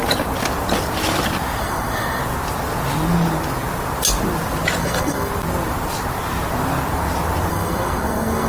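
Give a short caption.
Steady low outdoor background rumble.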